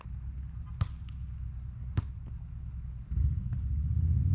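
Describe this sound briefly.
Volleyball being struck by hands and forearms during a rally.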